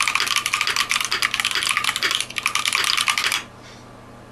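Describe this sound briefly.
Klippe T mechanical keyboard with lubed Tecsee Purple Panda tactile switches, a brass plate and PBT keycaps, typed on quickly and continuously for about half the time.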